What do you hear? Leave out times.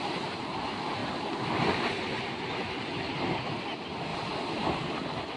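Ocean surf breaking and washing in over the shallows toward a rock breakwater: a steady rush that swells as each wave comes in.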